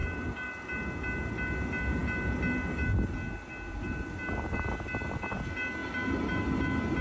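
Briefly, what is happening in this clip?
Amtrak passenger train rolling through a level crossing.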